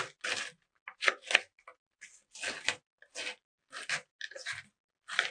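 Kitchen knife chopping Kinder Bueno wafer bars on a plastic cutting board: short, crisp crunches of the wafer breaking, about two a second at an irregular pace.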